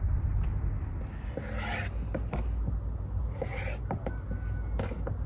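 Chef's knife slicing beef tongue on a wooden cutting board: irregular sharp taps of the blade reaching the board, about eight in all, with brief soft rustles of the meat being moved, over a low steady rumble.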